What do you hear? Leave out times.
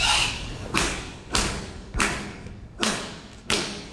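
Open-hand slaps and blows on a student's bare, tensed body, checking his Sanchin stance (shime).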